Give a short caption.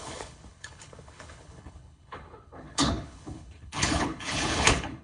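Steel skid plate and bolts knocking and scraping against a truck frame as the plate is held up and the bolts are fitted loosely by hand: scattered clicks and knocks.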